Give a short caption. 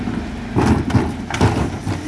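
Dennis Elite 6 refuse truck running at the kerb while its Terberg bin lift works.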